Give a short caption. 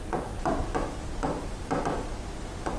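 A pen writing on a board: about ten short, irregular taps and scratches as the pen strokes out letters.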